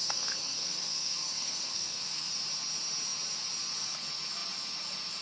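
Steady, high-pitched chorus of insects, a continuous drone that eases slightly about three and a half seconds in.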